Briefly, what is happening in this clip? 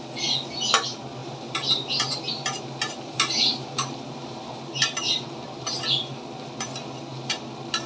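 Spatula scraping and knocking against a non-stick wok while stirring ginger and garlic in melted butter: irregular short scrapes and sharp clicks, over a steady low hum.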